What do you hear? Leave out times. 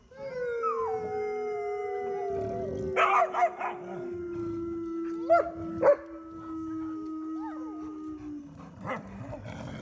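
Several dogs howling together in a chorus.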